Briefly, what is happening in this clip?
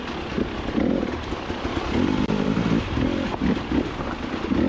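Husqvarna TE 300 two-stroke enduro motorcycle engine running under load, its revs rising and falling unevenly.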